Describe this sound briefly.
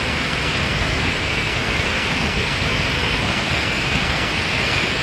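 Fast mountain river rushing over rocks and rapids: a loud, steady roar of water whose tone shifts abruptly a couple of times.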